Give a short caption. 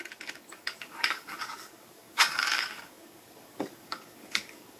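Small plastic lids clattering and skidding across a wooden floor as a kitten bats them about: irregular sharp clicks and short scraping slides with quiet gaps between.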